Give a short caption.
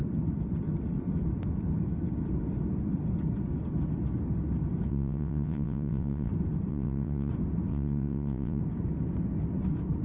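Steady low cabin rumble of an Airbus A330-300 taxiing: engines at low thrust and the landing gear rolling over the pavement, heard through the fuselage, with a few faint clicks.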